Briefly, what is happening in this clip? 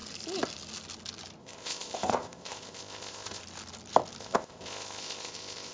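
Clear plastic packaging bag crinkling as it is handled, with a few sharper crackles scattered through.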